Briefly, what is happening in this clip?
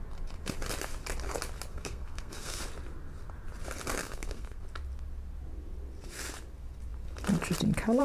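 Clear plastic zip-lock bags of square diamond-painting drills handled and turned over, the plastic crinkling in several short rustles, with small scattered clicks of the drills shifting inside.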